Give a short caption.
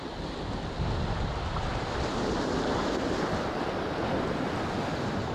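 Ocean waves washing against rocks, a steady surf noise, with wind buffeting the microphone.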